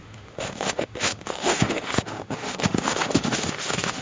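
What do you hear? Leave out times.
Plastic wrappers of individually wrapped Dark Fantasy Choco Fills biscuits crinkling and crackling as they are handled and pulled out of their cardboard box.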